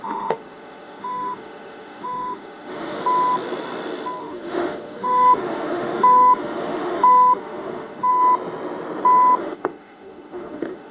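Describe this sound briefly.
Shortwave time-signal station heard through a Realistic DX-66 portable radio's speaker.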